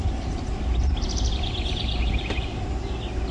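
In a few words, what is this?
bird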